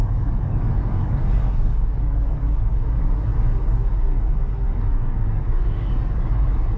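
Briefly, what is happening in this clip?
Steady low rumble of a car driving, heard from inside the cabin.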